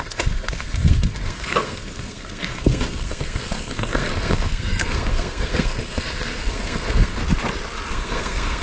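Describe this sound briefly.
Mountain bike setting off down a dirt trail.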